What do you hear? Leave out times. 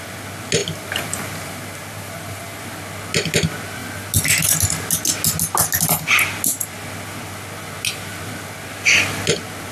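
Computer keyboard typing and mouse clicks. A few single clicks come first.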